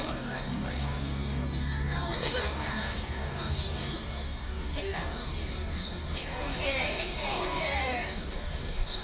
陳氏宗祠, Jincheng Township - In front of the traditional architecture
In front of the traditional architecture, Traffic Sound
福建省, Mainland - Taiwan Border